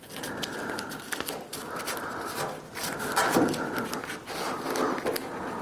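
Masking tape crinkling and crackling as fingers press and rub layers of it into the contours of a car's sheet-metal body panel.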